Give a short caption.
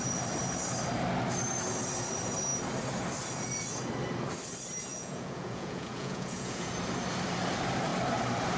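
Passenger cars rolling past at close range behind Nickel Plate Road 2-8-4 steam locomotive 765.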